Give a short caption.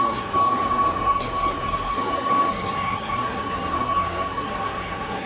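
A steady, unchanging high whine with a fainter overtone, over a constant background hiss; a few faint short chirps come and go.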